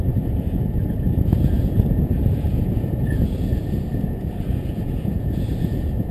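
Steady wind rush on the microphone of a bicycle-mounted camera while riding.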